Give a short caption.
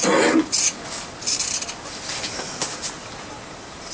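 Sewing scissors snipping through several layers of fabric in a series of short cuts with pauses between them.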